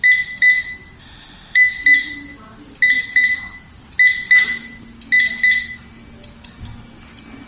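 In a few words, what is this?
barcode scanner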